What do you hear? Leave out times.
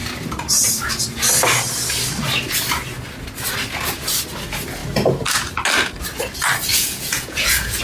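Rubber tubeless tire bead being worked by hand onto a carbon fiber road rim: scattered knocks and clicks of tire against rim.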